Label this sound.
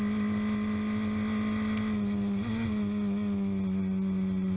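race car engine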